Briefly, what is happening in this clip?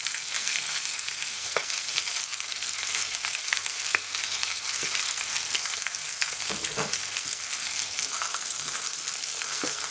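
Meat and sliced onions sizzling steadily in an oiled non-stick frying pan on a gas burner, with a few soft knocks now and then.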